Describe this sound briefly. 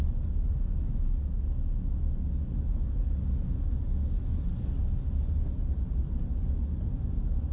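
Car driving on a wet road, heard from inside the cabin: a steady low rumble of engine and tyres.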